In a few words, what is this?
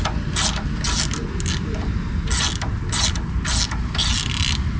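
ratchet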